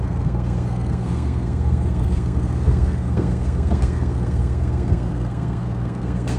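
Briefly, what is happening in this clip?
Steady low mechanical hum of running aquarium equipment, with a few faint clicks.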